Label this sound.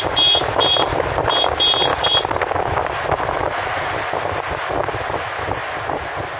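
horn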